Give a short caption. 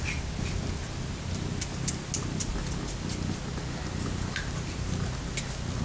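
Mother cat purring, a low steady rumble, while her newborn kittens suckle, with brief high squeaks from the kittens here and there.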